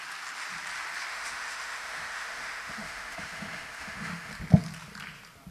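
Audience applauding steadily, then dying away near the end. A single loud knock about three-quarters of the way through, as the podium microphone is handled.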